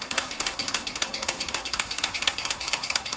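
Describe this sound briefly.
Mamod miniature steam roller's little steam engine getting going after a hand start: a few uneven puffs and clicks.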